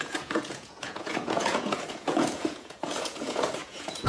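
Cardboard camera box being handled and opened: irregular rustling, scraping and light knocks of the packaging, the loudest knock about two and a half seconds in.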